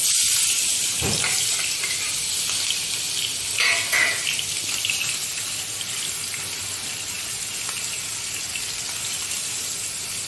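Tiger prawns coated in salt and turmeric hit hot mustard oil in a nonstick frying pan, setting off a sudden loud sizzle that settles into steady frying. A wooden spatula knocks and scrapes in the pan a couple of times as the prawns are stirred.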